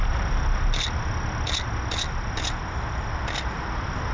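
Camera shutter firing a handful of single frames at irregular intervals, each a short sharp click.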